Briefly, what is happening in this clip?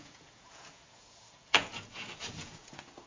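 Several short scuffles and thumps as a cat pounces and bats at the string of a wand toy against a wall and carpet.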